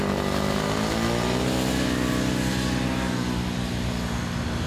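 Motor scooter and motorcycle engines pulling away, their pitch rising over the first couple of seconds and then holding steady.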